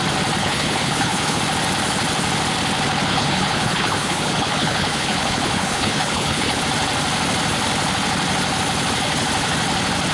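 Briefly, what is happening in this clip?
Vertical band sawmill running steadily, its blade sawing lengthwise through a log of weru (Albizia procera) wood. The drone is loud and unchanging, with a constant hum.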